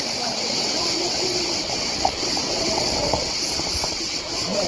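Shallow river water running over a pebble bed, a steady high hiss, with faint voices of people talking in the background.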